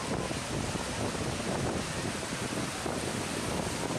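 Ocean surf breaking and washing up the sand in a steady rush, with wind on the microphone.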